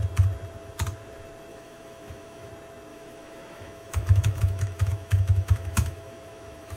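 Typing on a computer keyboard: a short run of keystrokes ending in a single sharper key click, a pause of about three seconds, then a second run of keystrokes ending in another sharp click.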